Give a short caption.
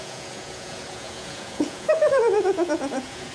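Roomba robot vacuum running with a steady whir as it drives across a hardwood floor.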